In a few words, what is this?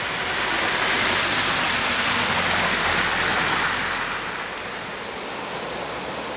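river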